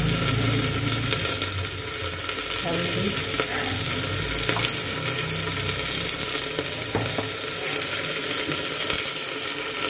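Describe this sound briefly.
Onions, tomatoes and peas sizzling in hot mustard oil in an aluminium pressure cooker: a steady frying hiss.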